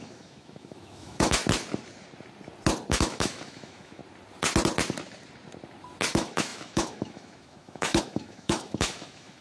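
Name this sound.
firework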